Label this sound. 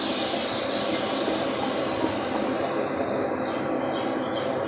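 drilling rig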